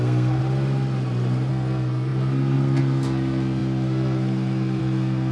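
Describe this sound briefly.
Bucket truck's engine running steadily, its speed shifting a few times as the boom is worked.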